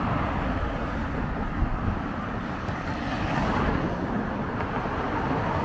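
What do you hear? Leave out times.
Road traffic: cars passing one at a time on the coastal road beside the path, each swelling and fading.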